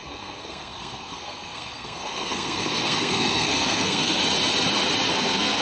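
Batibot Silver Fountain, a ground fountain firework by E. Salonga, spraying sparks with a steady rushing hiss. The hiss grows louder about one and a half to two and a half seconds in as the spray gets taller and denser.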